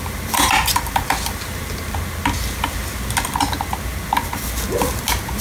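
Light plastic clicks and taps as a small plastic motor cover is pressed and worked onto a small robot arm, with a sharper pair of clicks just under half a second in.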